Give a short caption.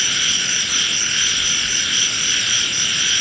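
A steady, unbroken chorus of frogs and insects, trilling continuously.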